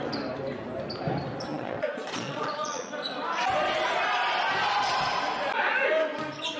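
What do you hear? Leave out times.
Game sound from a basketball court in a large gym: a ball dribbling on the hardwood floor amid indistinct voices of players and spectators.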